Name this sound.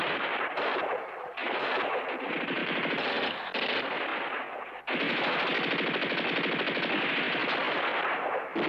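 machine gun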